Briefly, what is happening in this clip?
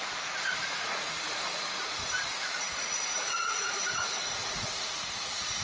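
Steam train of GWR 7802 at the station: a steady hiss of steam.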